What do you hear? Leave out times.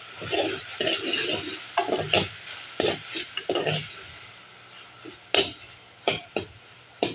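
Ground beef frying with a faint steady sizzle in an aluminium saucepan.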